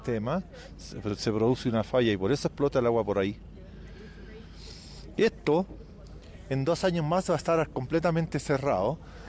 Geysers, with explanantions from a guid
Antofagasta Region, Chile, 20 December, 08:13